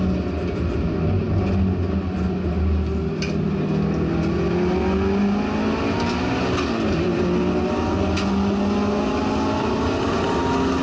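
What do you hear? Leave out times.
Subaru STI race car's turbocharged flat-four engine heard from inside the car, pulling hard through the gears with the revs rising again and again.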